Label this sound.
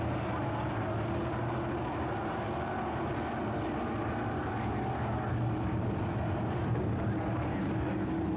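race cars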